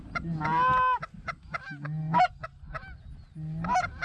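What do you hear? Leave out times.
Canada goose honking: about five drawn-out two-note honks, each breaking from a low note up to a higher one, with quicker short clucks between them.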